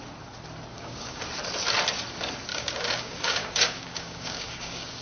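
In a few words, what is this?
handling noise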